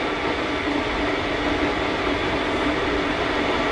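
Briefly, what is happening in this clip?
A droning, rumbling noise made of several steady tones, swelling louder throughout.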